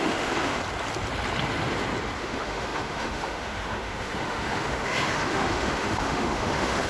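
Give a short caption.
Steady wash of small sea waves at the shoreline, mixed with wind on the microphone.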